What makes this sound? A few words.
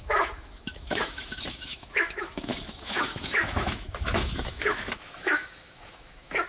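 dog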